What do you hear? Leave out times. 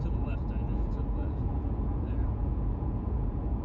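Steady road and engine rumble inside a Ford Crown Victoria's cabin while it cruises at road speed, with a few faint steady tones over the rumble.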